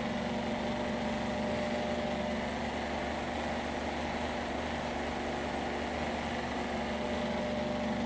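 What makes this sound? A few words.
electric pump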